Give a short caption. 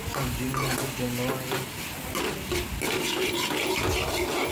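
Metal spoon scraping and knocking against a metal kadhai as diced potatoes, onions and tomatoes are stirred while frying in oil, with a sizzle underneath. Many short, uneven scrapes follow one another throughout.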